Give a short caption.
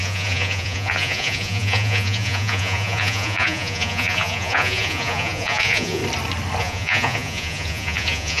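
Chopsticks stirring and tossing noodles, with irregular sharp clicks of the chopsticks against a metal pan and tray, over a low steady hum.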